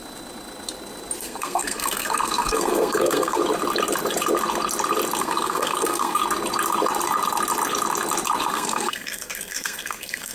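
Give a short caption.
Ninja Hot and Cold Brewed System coffee maker brewing a single cup, with coffee streaming into a ceramic mug.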